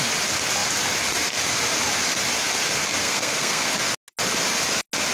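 Steady hiss of rain together with fast-flowing floodwater, with two brief dropouts where the sound cuts out, about four and four and a half seconds in.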